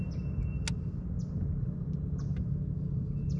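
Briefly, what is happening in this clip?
A steady low rumble.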